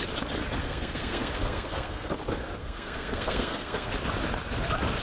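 Enduro mountain bike descending a wet, slippery dirt trail: a steady low rumble of tyres over mud and roots with the frame and chain rattling. Near the end a steady high squeal sets in, the sound of wet disc brakes being dragged on the descent.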